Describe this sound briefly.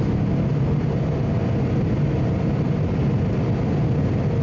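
Steady cabin noise of an Embraer E170 in its climb after takeoff, heard inside the cabin: a loud, even rumble from its two GE CF34-8E turbofan engines and the airflow, with a faint steady hum above it.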